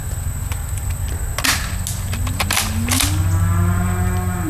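Airsoft gun shots: a sharp crack, then a quick double and one more, each short. Under them a cow moos once, a long low call that rises in pitch and then holds for about two seconds.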